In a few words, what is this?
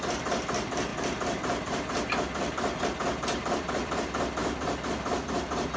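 locomotive engine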